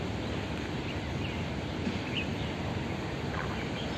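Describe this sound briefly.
Steady outdoor background noise, wind on an open rooftop, with a few short, faint bird chirps.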